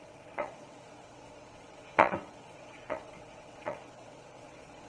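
A spoon knocking against a glass mixing bowl while batter is being stirred: four sharp knocks over a few seconds, the second the loudest and doubled.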